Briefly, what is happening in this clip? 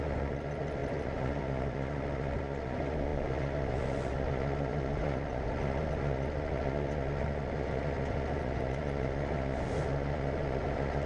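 Zetor 10145 tractor's diesel engine running steadily under load while towing an 8 m³ slurry tanker.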